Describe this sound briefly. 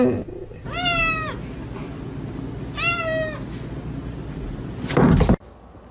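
A cat meowing.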